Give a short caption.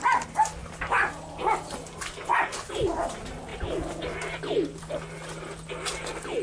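Knocks and rubbing from a phone being handled.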